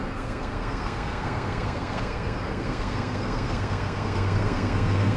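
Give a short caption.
City bus driving on a wet road, heard from inside the driver's cab.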